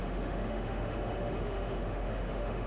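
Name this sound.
diesel locomotive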